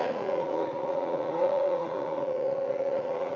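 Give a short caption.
Motorcycle engine held at raised revs while staged at a drag strip start line.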